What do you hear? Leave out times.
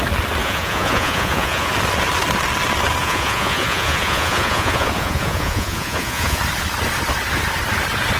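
Motorboat engines running steadily at speed, under a loud hiss of rushing water and wind, with a faint steady whine over it.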